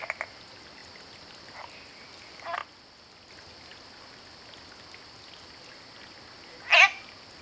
Green House Hostel, Puli Township - Early morning
Frogs chirping, at the Hostel, Early morning
Zoom H2n MS+XY
Nantou County, Taiwan, 3 September 2015, ~05:00